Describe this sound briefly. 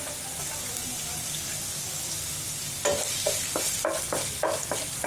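Chopped ginger and garlic sizzling steadily in hot oil in a nonstick frying pan.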